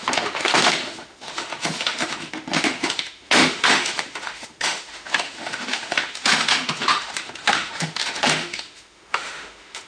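Thin plastic sheeting on a car door's inner panel crinkling and rustling as it is pulled away by hand, in a run of irregular crackles that dies down near the end.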